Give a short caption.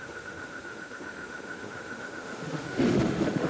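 Heavy rain falling steadily.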